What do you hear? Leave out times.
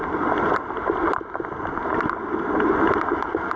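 Underwater noise picked up by the camera.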